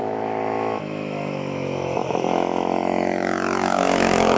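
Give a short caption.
Racing motorcycle engines revving and passing.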